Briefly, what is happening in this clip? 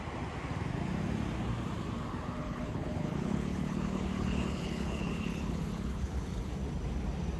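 Busy road traffic: a steady rumble of vehicle engines and tyres.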